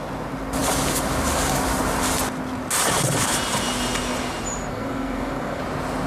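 A rushing noise for a couple of seconds, then a single sharp thump a little under three and a half seconds in.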